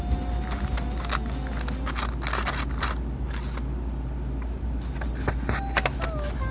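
Hands handling a black plastic parts runner and a paper instruction sheet: sharp clicks and rustling from about a half to three seconds in and again around five and a half seconds in. A thin background tune plays at the start and near the end.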